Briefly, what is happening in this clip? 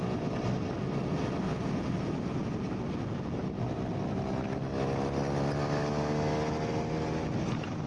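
KTM RC390's single-cylinder engine under hard acceleration on track: the pitch climbs through the revs and drops sharply at each upshift.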